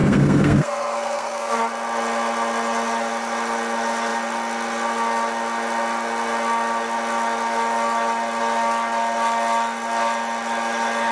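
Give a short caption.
Milling machine running a 6 mm carbide end mill that is cutting a slot into a metal block: a steady machine whine made of several tones over a rough cutting noise.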